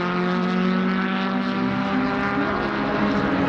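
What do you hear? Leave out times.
Historic racing car engines on the circuit accelerating.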